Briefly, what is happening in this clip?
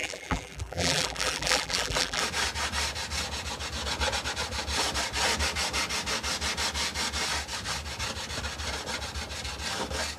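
Sandpaper on a radius block rubbing along a rosewood guitar fingerboard in rapid, even back-and-forth strokes, truing the board to its radius after the frets have been pulled.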